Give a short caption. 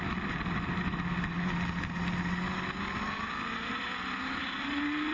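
Sport motorcycle's engine heard close to its carbon-fibre end-can exhaust at track speed, with wind and road noise.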